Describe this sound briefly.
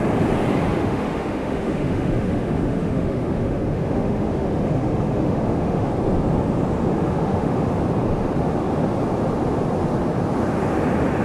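Rushing, swelling water noise heard underwater through a GoPro's waterproof housing.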